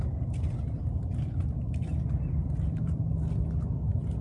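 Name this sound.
footsteps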